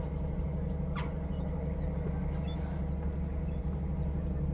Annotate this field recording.
Recorded on a Tascam dr 05x on a sunny Sunday afternoon. Schools due to restart on the following day after closing for the lockdown in March which morphed into a long long summer holiday